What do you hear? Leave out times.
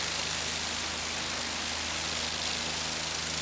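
OH-58D Kiowa Warrior helicopters running on the ground with their main rotors turning: a steady low hum from the turboshaft engines and rotors under a broad turbine hiss.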